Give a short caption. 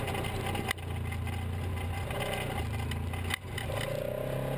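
Polaris RZR XP 900 side-by-side's twin-cylinder engine running under load while driving a rocky trail, its note stepping up and down with the throttle. A few sharp knocks from the chassis going over rocks stand out.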